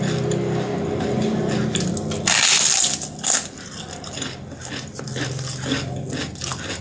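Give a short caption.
A person biting and chewing crunchy boiled cabbage close to the microphone. A few sharp crunches stand out.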